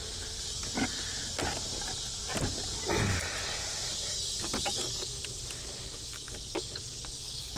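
Wooden beehive honey supers being handled: a few sharp wooden knocks and a short scrape, the loudest about a second in. Under them runs a steady high drone of insects.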